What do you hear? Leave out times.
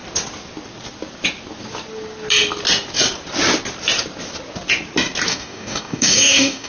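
Close-miked eating sounds: chewing and biting into chicken sausage, a string of short wet mouth clicks and smacks.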